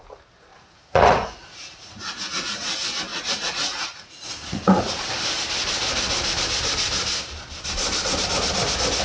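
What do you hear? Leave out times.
A green scouring pad scrubbing the steel blade of a vintage Wusthof kitchen knife laid on a wooden board, with abrasive cleanser.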